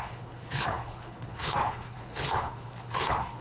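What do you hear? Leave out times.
Kitchen knife slicing down through an onion onto a cutting board.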